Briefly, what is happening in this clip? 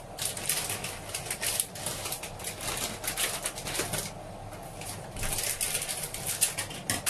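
Water in a stainless steel pot heating on an induction hob and coming to a boil: irregular crackling and popping of bubbles, with a few sharper clicks.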